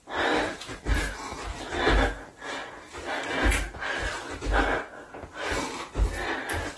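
A woman breathing hard in short, faint puffs as she throws punches during shadowboxing, about one or two a second, each with a soft low thud of her body or feet.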